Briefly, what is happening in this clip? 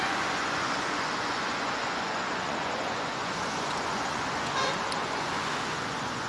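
Steady road traffic noise.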